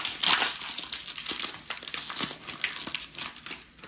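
Foil wrapper of a Pokémon TCG booster pack crinkling as it is torn open and handled, loudest in the first second and thinning out towards the end.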